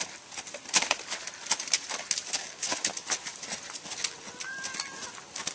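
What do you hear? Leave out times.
Hoofbeats of a sorrel American Quarter Horse gelding moving under saddle on packed snow and frozen ground: a quick, uneven run of sharp hoof strikes.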